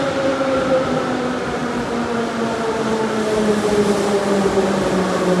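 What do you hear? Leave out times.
An 81-717/714 'Nomernoy' Moscow metro train slowing into a station. The whine of its traction motors falls steadily in pitch as it brakes, over the rumble of the wheels on the rails.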